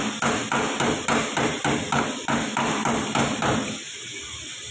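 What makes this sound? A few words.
hammer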